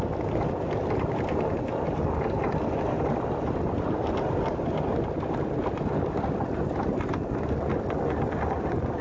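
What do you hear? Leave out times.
Golf cart driving on a snow-covered road: a steady running noise from the cart and its tyres, with wind on the microphone.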